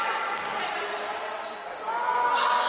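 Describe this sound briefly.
Basketball game sounds in a large echoing hall: the ball bouncing on the hardwood court and sneakers squeaking on the floor throughout.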